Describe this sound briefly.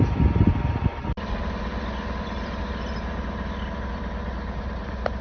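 Wind rumbling over the microphone in irregular gusts.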